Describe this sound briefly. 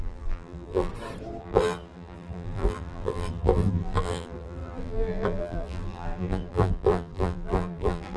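Kitchen knife chopping boiled pork intestines and soondae on a wooden cutting board.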